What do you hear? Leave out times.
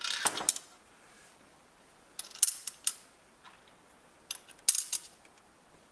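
Clinks and knocks of metal hardware handled on a plywood board.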